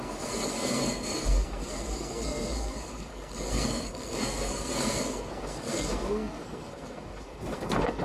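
Water rushing and splashing along the hull of an Elan 310 sailboat under way, with gusts of wind buffeting the microphone. A single sharp knock comes about seven and a half seconds in.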